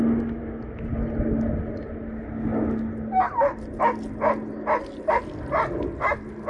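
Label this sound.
dog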